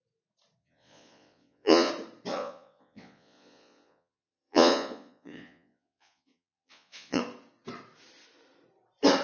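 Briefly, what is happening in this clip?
A man coughing in a fit.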